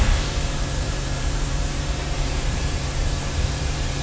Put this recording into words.
recorded june 5, 2008. - project: "hasenbrot - a private sound diary"